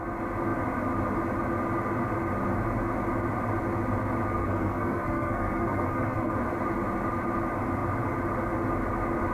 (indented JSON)
{
  "title": "Przewóz, Kraków, Poland - (113) Roomtone / drone",
  "date": "2017-04-21 16:20:00",
  "description": "The recording took place in old industrial buildings, that are now replaced by blocks of flats.\nDuring the transition period, those buildings were mostly empty with this specific reverberance of the roomtone.\nRecorded with Sony PCM D100",
  "latitude": "50.04",
  "longitude": "19.99",
  "altitude": "198",
  "timezone": "Europe/Warsaw"
}